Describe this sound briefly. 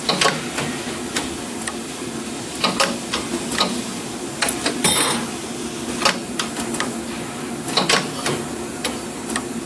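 AIM 3D CNC wire bender working a steel rod: a steady machine hum with frequent sharp clacks and knocks as the bending head and clamps move and bend the wire.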